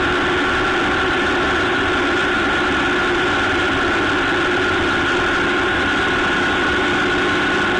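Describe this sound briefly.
Honda Gold Wing motorcycle riding at a steady road speed, its engine running under a steady rush of wind and tyre noise on the bike-mounted microphone.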